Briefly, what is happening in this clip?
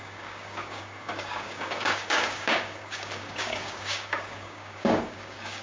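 Knocks and clunks of a wooden bookshelf speaker cabinet being handled and set down on a wooden desk.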